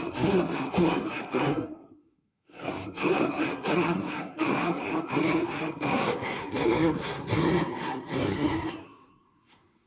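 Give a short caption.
Handsaw cutting across a wooden block in quick back-and-forth strokes.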